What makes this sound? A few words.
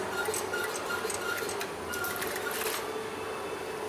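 sewing machine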